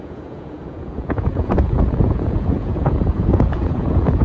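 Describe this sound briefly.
50-inch Casablanca Delta II ceiling fan running with a steady low whoosh.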